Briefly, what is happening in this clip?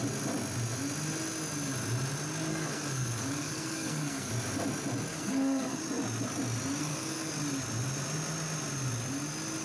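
Laser engraver at work: the stepper motors driving the head whine.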